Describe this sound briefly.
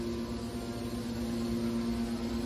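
Hydraulic power unit of a mini scrap metal baler running: the electric motor and hydraulic pump give a steady hum.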